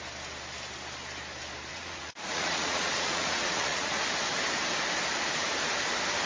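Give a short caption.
Steady rushing hiss with no clear pattern.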